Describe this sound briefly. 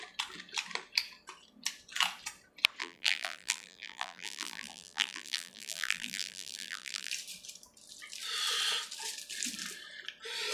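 Close-up eating sounds of a person chewing chicken curry and puri: a dense run of wet smacks, squelches and mouth clicks.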